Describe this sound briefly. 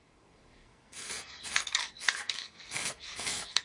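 Aerosol spray paint can being shaken, its metal mixing ball rattling.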